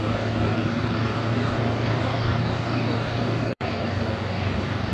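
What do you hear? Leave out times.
Honda CB500X parallel-twin engine running steadily while the motorcycle is ridden, a low hum under a steady rushing noise.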